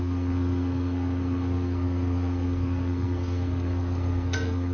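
A steady low hum, like a motor or fan, with a short click about four and a half seconds in.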